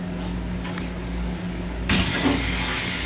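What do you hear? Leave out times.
Restroom of a Long Island Rail Road M7 railcar: a steady hum and a pulsing low rumble from the car.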